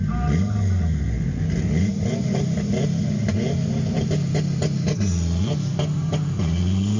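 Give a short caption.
Honda Civic coupe's four-cylinder engine revving repeatedly at the drag strip start line.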